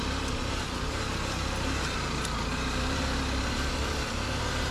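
Honda XR150L dirt bike's single-cylinder engine running steadily as it climbs a muddy dirt track, heard from on the bike as an even, low rumble.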